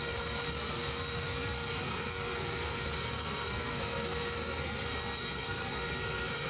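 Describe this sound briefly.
Bee vacuum's motor running steadily with a high whine while its hose sucks up bees.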